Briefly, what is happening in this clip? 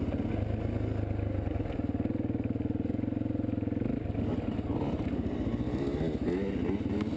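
Yamaha dirt bike engine heard close up from the bike, revving up and falling back again and again as it is ridden along a rough trail, with rattling from the bike over the bumps.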